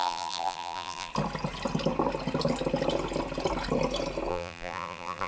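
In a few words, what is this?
dripping liquid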